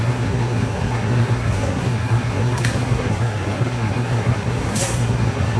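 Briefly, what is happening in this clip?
Metal spoon scraping and clinking through ground circuit-board grit in a stainless steel bowl, three short scrapes, over a steady low hum.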